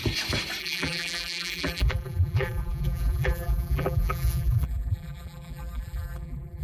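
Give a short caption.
Kitchen knife chopping a carrot on a wooden cutting board.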